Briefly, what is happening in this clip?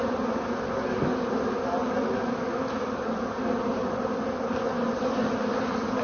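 Open colonies of Caucasian honeybees humming steadily, a low even buzz.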